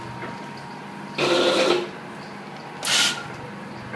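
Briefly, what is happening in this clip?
Automatic granule packing machine, a vertical form-fill-seal bagger, running with a steady hum.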